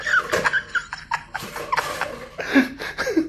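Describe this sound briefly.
A person chuckling and laughing, over scattered light knocks and clatters of an empty cardboard paper towel tube being batted and pounced on across a vinyl floor by kittens.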